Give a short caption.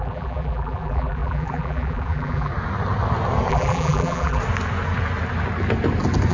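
Road traffic.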